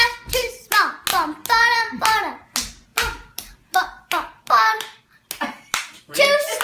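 Rhythmic hand clapping, about two to three claps a second, with short bursts of a child's voice between the claps.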